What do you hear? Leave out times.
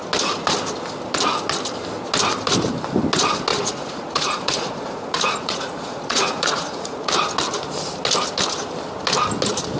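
Fists landing on a hanging heavy punching bag.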